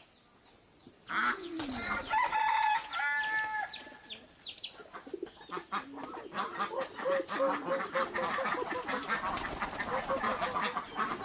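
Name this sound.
chickens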